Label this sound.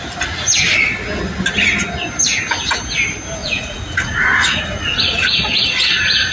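bird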